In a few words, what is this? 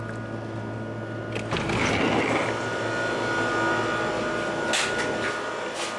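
machine hum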